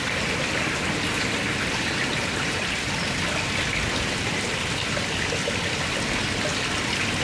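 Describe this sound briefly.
Running water trickling steadily, an even hiss with a few faint drips.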